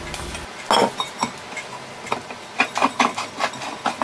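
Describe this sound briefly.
A spatula spreading and smoothing thick chocolate cake batter in a nonstick granite tart pan, with irregular light clicks and taps against the pan.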